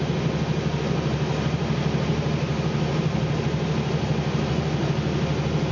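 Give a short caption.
Deutz diesel engine of a 150 kVA silent-canopy generator set running steadily at 1500 rpm with no load during its automatic cool-down.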